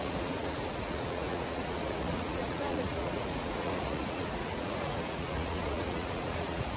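Kapila Theertham waterfall dropping down a rock cliff into a stone temple tank: a steady, even rush of falling water, with the flow much reduced.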